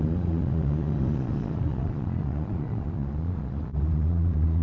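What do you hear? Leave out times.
Performance car engines and exhausts rumbling as show cars, a Dodge Challenger widebody and a red Ferrari among them, pull out and drive off one after another.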